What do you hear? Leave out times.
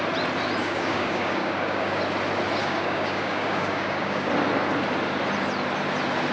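Steady low mechanical drone with a broad rushing noise over it, the outdoor sound of engines on or around a busy strait.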